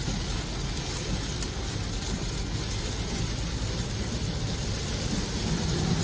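Heavy rain falling on a car's windshield and roof, heard from inside the cabin over the car's steady road and engine noise.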